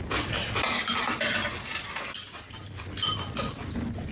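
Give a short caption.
Metal spoons and chopsticks clicking and clinking against bowls.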